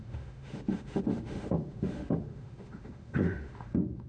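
A cloth wiping rust dissolver off sheet metal: a series of irregular rubbing strokes, with a couple of sharper, louder scuffs near the end.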